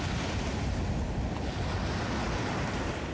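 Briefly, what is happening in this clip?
Ocean surf washing onto a beach.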